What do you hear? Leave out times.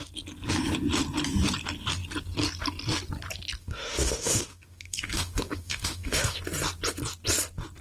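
Close-miked eating of spicy malatang hot pot: noodles and crisp vegetables such as bean sprouts slurped up and chewed with crunching. The sound comes in irregular bursts, with a dozen or so louder slurps spread through it.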